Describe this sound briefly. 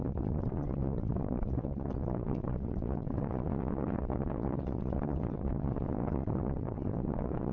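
Steady, loud wind buffeting the phone's microphone, a continuous low rumble with no pauses.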